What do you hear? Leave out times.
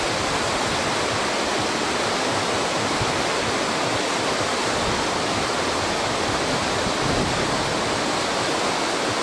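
Water rushing steadily over a dam, a loud, even roar of falling water with no breaks.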